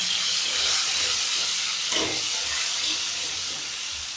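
Onion-garlic masala paste with ground spices and a splash of water sizzling in hot oil in an aluminium kadhai as a spatula stirs it. A steady hiss that slowly dies down.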